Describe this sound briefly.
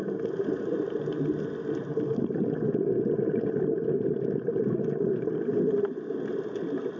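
Underwater sound picked up by a waterproof compact camera on a scuba dive: a steady low rumble of water.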